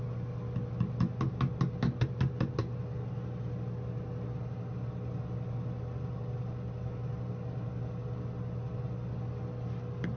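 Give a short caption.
A steady low electrical hum runs throughout.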